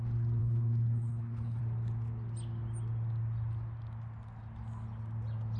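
Small garden birds giving short high chirps, with light taps from a nuthatch feeding on a seed-covered wooden bird table, over a steady low hum.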